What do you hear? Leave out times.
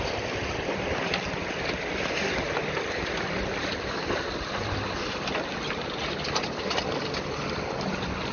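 Sea water washing along the hull of a sailing yacht under way, with wind buffeting the microphone in a steady rushing noise.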